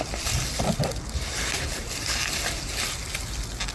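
Plastic bubble wrap crinkling and rustling as it is pulled open by hand around a wrapped fossil, with small crackles and one sharper click nearly two seconds in.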